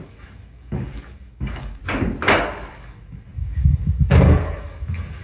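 Interior door being handled: a string of irregular knocks and bumps, the loudest a heavy thud about four seconds in.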